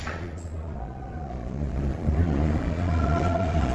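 Expedition Everest roller coaster train running along its track: a steady rumble, with faint thin high tones over it from about a second in.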